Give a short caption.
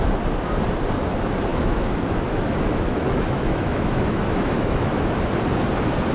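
Ocean surf breaking and washing up a sandy beach in a steady wash, with wind noise on the microphone.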